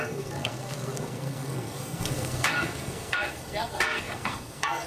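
Chicken frying and sizzling on a large flat tawa griddle while metal spatulas scrape and work it. From about two seconds in, a rapid series of sharp, ringing metal clangs as the spatulas strike the tawa.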